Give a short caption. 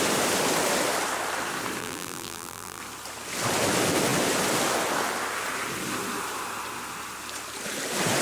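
Choppy sea washing up on a shore.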